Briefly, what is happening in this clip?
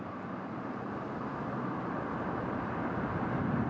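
A car pulling away from a standstill.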